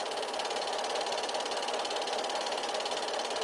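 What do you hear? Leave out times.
A film projector running, a steady mechanical whir and rattle that does not change.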